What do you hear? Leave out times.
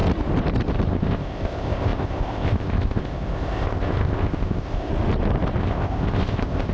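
Open-sided safari jeep driving along a paved road: engine and tyre noise under heavy wind rush and buffeting on the side-mounted camera's microphone.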